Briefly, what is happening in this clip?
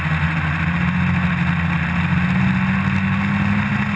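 Hexacopter's electric motors and propellers humming steadily in flight, heard close up from the airframe itself.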